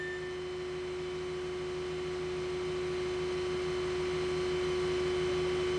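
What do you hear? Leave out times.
Power pack of a large knuckleboom crane running steadily, a whine over a low hum.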